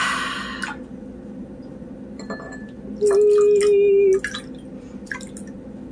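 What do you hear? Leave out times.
Metal spoon scraping and clinking against a glass bowl as sticky boba pearls are scooped out and dropped with wet plops into a glass of milk tea.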